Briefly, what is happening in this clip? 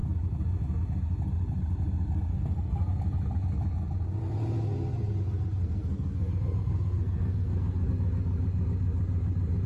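Ford Mustang's V8 idling loud and steady.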